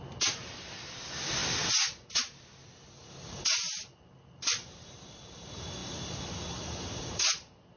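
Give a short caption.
Compressed air hissing from a tyre inflator chuck pressed on the valve stem of a motorcycle tyre. It comes in several short bursts, each starting sharply.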